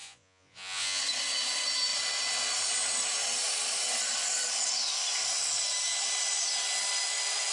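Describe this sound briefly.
Chainsaw cutting into a wooden sign board, carving away the background wood so the letters stand raised.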